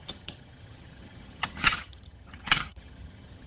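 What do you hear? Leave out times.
Scattered light clicks and knocks of pens and markers being handled and set into a small boat-shaped holder made of wooden clothespins.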